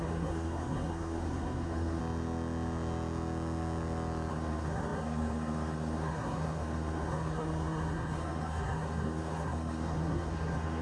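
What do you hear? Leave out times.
Paramotor's engine and propeller running steadily in flight.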